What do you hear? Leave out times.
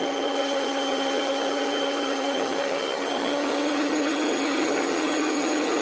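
Vacuum cleaner running steadily with its hose drawing a girl's hair up into a ponytail: a motor whine over the rush of suction.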